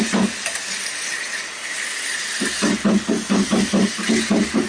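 Pork pieces sizzling in a hot kadai as a metal spatula stirs them, scraping against the pan twice near the start, then in a quick run of about ten strokes in the second half.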